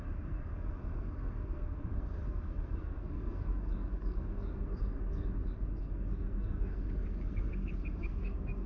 Ship's fog horn ... ship entering Southampton waters ...birds calling ... brent geese ... chiffchaff ... oystercatcher ... wren ... love the decay of the sound ... parabolic ...
Hayling Island, UK